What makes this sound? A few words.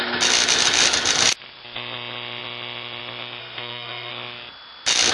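microwave oven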